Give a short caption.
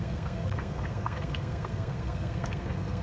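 Kimchi stew simmering in a stainless steel pot on a gas burner: a steady low rumble with many small bubble pops scattered throughout.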